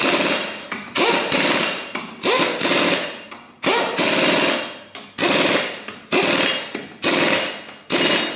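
Impact gun on its lowest setting, hammering lug nuts snug on a steel wheel in about a dozen short rattling bursts, each stopping abruptly.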